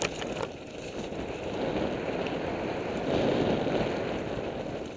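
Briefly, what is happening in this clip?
Mountain bike rolling fast over a dirt forest trail, heard from a helmet-mounted camera.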